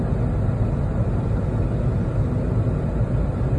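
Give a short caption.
Steady road noise inside a car's cabin at highway speed: a low rumble of tyres on the pavement and the engine, unchanging throughout.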